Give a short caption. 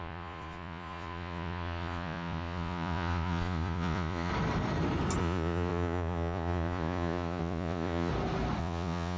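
Engine noise from some distance away.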